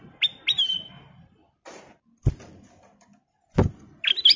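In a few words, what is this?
bulbul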